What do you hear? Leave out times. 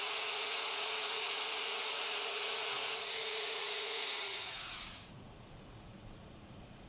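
Electric plunge router with a 17mm guide bushing running at full speed with a steady high whine while routing an inlay pocket in plywood.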